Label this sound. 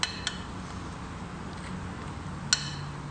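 spoon and bowl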